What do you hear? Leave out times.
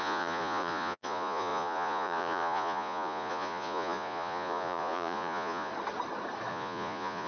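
Carriage wheels of a 15-inch gauge miniature railway train rolling along the rails at speed, a steady rumbling run of wheel-on-rail noise heard close to the track.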